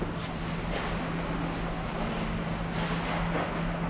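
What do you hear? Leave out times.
A steady low mechanical hum over an even background noise, unchanging in level.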